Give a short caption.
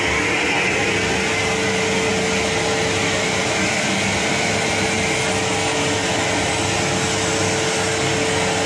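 Rowenta vacuum cleaner running steadily: a constant rushing noise with a steady whine in it.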